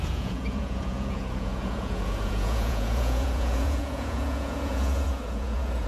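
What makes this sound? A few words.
truck engine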